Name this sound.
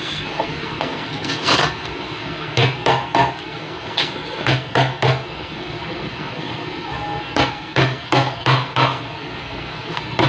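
knocking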